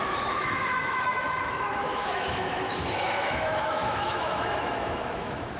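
Jump ropes slapping and feet landing on a hollow wooden floor in a large hall, a steady run of thuds from several people skipping at once.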